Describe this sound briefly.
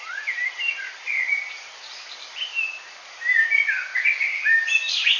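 Small birds chirping and twittering.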